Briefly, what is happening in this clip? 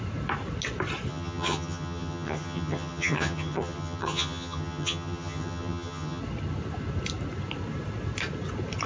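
Two people chewing soft chiffon cake with cream, close to the microphone, with small sharp wet clicks scattered irregularly through the chewing.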